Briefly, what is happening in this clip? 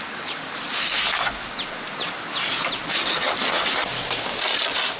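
Wood being worked by hand: irregular runs of rough rubbing and sawing strokes with short pauses between them.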